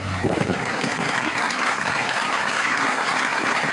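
Audience applauding, swelling in during the first second and then holding steady.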